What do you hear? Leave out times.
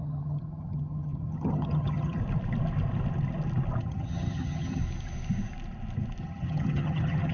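Underwater sound of a scuba diver breathing through a regulator.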